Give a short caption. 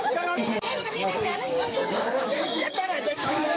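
Crowd of many overlapping voices chattering and calling out at once, with no single voice standing out.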